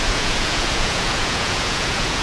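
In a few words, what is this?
background noise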